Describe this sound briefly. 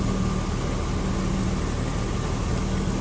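Power soft top of a 1994 BMW 3 Series convertible opening.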